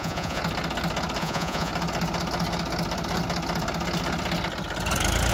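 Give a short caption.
Diesel tractor engines running as tractors haul trailers loaded with sand through loose sand.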